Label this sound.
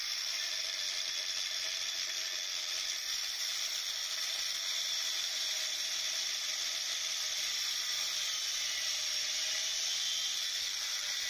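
metalworking tools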